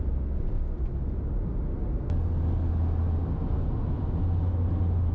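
Vehicle driving at highway speed: a steady, deep engine and road rumble with tyre noise.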